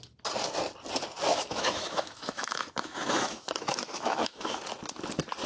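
White foam packing inserts being handled and pulled out of a cardboard box, a continuous run of crinkling, scraping rustles.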